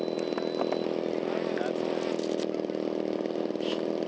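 A small engine running steadily, a continuous drone, with a short high beep just after the start and a few light clicks.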